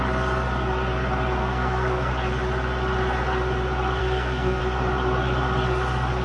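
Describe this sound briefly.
Kubota tractor's diesel engine running steadily.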